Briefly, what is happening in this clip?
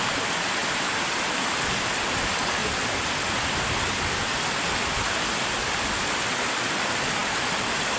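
Rain-swollen beck rushing steadily over rocks, an even, unbroken noise of fast-flowing water.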